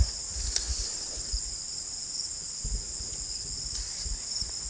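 Steady, high-pitched chorus of night insects trilling in the swamp grass, faint, with a few soft low bumps from handling.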